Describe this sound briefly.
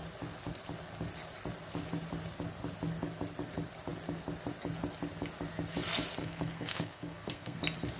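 Unniyappam frying in oil in a metal unniyappam pan, a steady sizzle throughout.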